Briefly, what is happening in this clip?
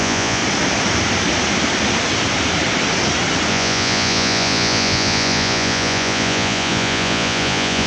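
Steady rushing of a swollen, silt-laden river in flood, flowing fast past banks of boulders.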